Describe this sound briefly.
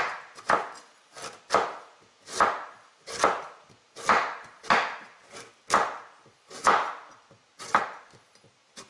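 Kitchen knife slicing hard raw quince on a wooden cutting board.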